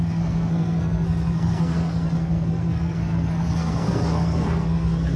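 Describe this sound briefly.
A steady low mechanical hum, like an engine running, over a haze of wind and surf.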